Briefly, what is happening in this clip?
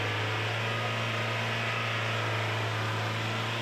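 Mahindra jeep's engine running at steady low revs as the jeep crawls in low gear through mud, a constant low hum with no revving.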